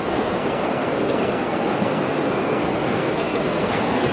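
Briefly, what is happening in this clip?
Shallow ocean surf washing in over wet sand at the water's edge: a steady rushing wash.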